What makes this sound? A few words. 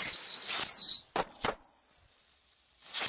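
firecracker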